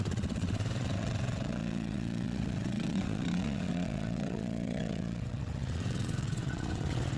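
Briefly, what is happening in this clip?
Enduro dirt bike engines running and revving up and down as the bikes ride through a muddy, water-filled forest track.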